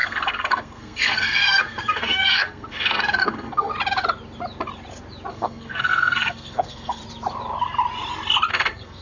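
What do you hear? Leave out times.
Broody hen on a clutch of eggs clucking and calling again and again in short calls that glide up and down, disturbed on the nest by a hand.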